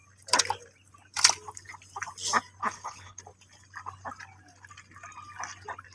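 A hand splashing and groping through shallow paddy-field water for fish, with three sharper splashes about a half, one and a half and two and a half seconds in, then softer dripping and dribbling.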